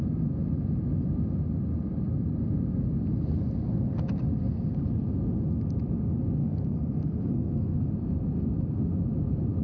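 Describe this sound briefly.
Steady jet airliner cabin noise during the climb after takeoff: the low, even rush of engines and airflow with a faint steady hum.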